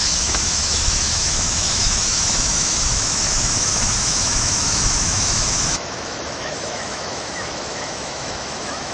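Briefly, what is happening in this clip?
Footsteps walking along a paved forest path under a steady high drone of cicadas.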